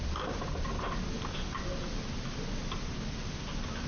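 A few faint, irregular clicks, the loudest about half a second and a second in, over a steady low hum.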